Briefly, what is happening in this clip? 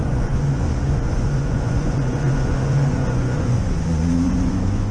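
Jet ski engine running at speed over rushing water, with wind buffeting the microphone.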